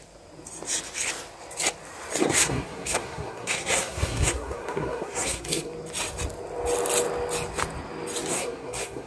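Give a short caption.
A butcher's knife cutting a pig's shoulder away from the carcass: faint, irregular short slicing and scraping strokes through meat and fat.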